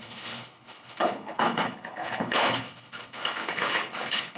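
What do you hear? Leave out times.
Clear plastic packaging bag and bubble wrap crinkling and rustling as an angle grinder stand is unpacked. Irregular clinks and knocks come from its metal and plastic parts being set down on a wooden table.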